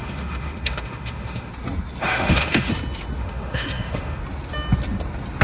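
Low steady hum of a car interior with the engine running, with scattered knocks and clicks of things being moved about in the seats; the sharpest knock comes about two and a half seconds in, another near the end.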